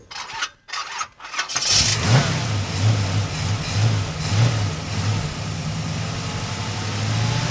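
A car engine starting: a few faint clicks, then the engine catches about one and a half seconds in and idles steadily with a low pulsing note.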